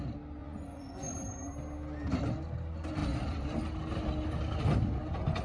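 CNG Peterbilt 520 garbage truck with a McNeilus ZR automated side loader working: the engine runs steadily under a droning whine. A short air hiss comes about half a second in, and a few sharp clanks follow, the loudest late on.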